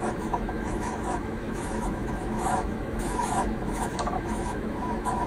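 Marker pen tip scratching on paper as letters are outlined, in short, soft strokes with small gaps between them.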